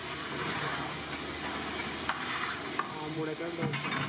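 A long-handled metal ladle stirring and scraping a huge metal pan of curry, with a couple of sharp knocks of ladle on pan, over a steady hiss. Voices in the background in the second half.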